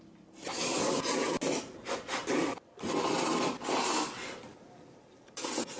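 Someone slurping noodles loudly through the mouth, in two long bouts of a couple of seconds each, then a short one near the end.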